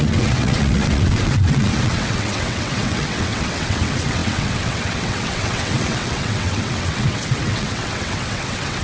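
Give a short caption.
Thunder rumbling over steady rain hitting a gazebo roof.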